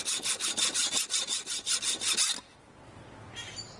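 Hacksaw sawing quickly back and forth across a steel car coil spring, several strokes a second with a steady high ring from the blade, stopping about two and a half seconds in. The hardened spring steel barely takes a mark from the blade.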